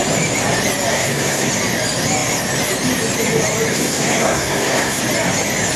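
Several wing slot cars' small electric motors whining at high speed around the track, many high-pitched tones overlapping and sliding up and down in pitch as the cars accelerate and brake through the turns.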